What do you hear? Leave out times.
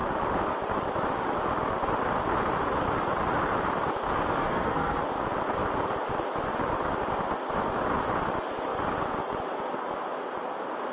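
Radio-controlled flying wing in flight, heard from on board: a steady rush of airflow over the microphone mixed with the motor and propeller, under a faint steady whine.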